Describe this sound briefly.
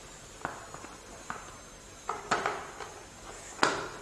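Several short plastic knocks and clicks as a spin mop's plastic head plate is handled and pressed into its microfiber refill.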